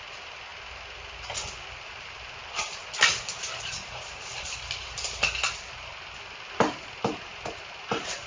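Two dogs play-wrestling on a tiled floor: scattered clicks and scuffles of claws and paws on the tile, busiest from about three to six seconds in, with a few more near the end.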